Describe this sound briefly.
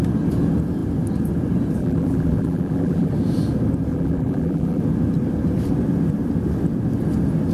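Steady roar of an airliner's engines and rushing air, heard from inside the passenger cabin during the climb after takeoff.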